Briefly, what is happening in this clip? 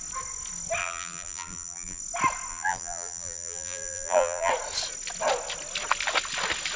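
A dog whining and yipping in many short, pitched calls that come in irregular runs.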